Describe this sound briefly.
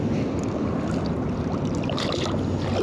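Water splashing and dripping as a magnet on a rope is worked through shallow river water, over a steady low rush.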